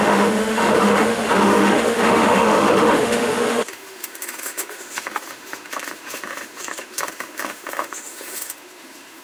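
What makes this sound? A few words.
milling machine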